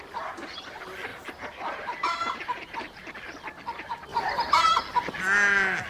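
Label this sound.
tiger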